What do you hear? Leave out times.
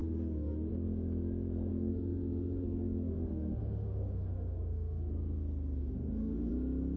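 Polaris RZR side-by-side's engine running steadily as it drives a trail, its pitch rising and falling several times with the throttle over a constant low drone.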